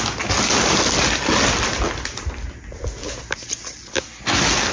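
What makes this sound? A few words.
plastic wrapping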